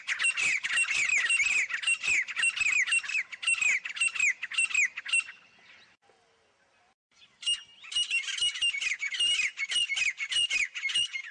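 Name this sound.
francolin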